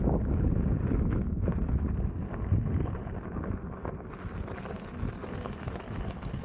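Wind buffeting the microphone of a camera moving along a gravel trail, with the crackle of tyres rolling over loose gravel; the noise eases off about four seconds in.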